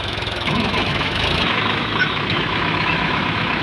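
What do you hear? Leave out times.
Diesel engines of a farm tractor and a Hyundai excavator running steadily while the excavator loads soil into the tractor's trolley, with scattered knocks and clatter and a few louder stretches.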